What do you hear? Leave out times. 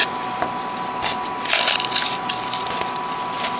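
Embroidery threads being lifted out of and pulled into the notches of a cardboard braiding disc: soft scratchy rustling of thread and cardboard, with four sharp clicks spread through it.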